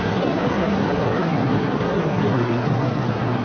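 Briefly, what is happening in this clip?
Inland motor tanker Stolt Mosel under way: its diesel engine runs with a steady low hum beneath a loud, constant rush of wind on the microphone and water from the passing hull and bow wave.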